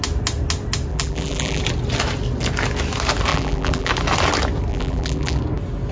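Modena gas hob's spark igniter clicking rapidly, about four clicks a second, as the burner is lit, stopping about a second in. Then a plastic bag crinkles as it is picked up and handled, loudest a little after the midpoint.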